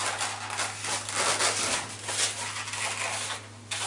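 Latex modelling balloons (Qualatex 260s) squeaking and rubbing against each other and the hands as they are twisted and handled, in irregular streaks, with a brief lull near the end. A steady low hum sits underneath.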